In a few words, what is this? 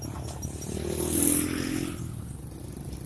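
motorcycle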